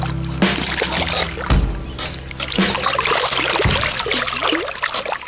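Hooked pink salmon thrashing at the surface of shallow sea water, with irregular splashes and trickling water as it is played in close to a wading angler.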